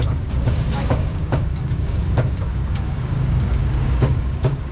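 Street-food stall ambience: a steady low rumble of engines or traffic, with irregular sharp clicks and clinks of metal tongs on the grill and trays.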